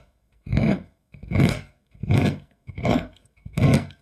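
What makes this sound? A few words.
knife chopping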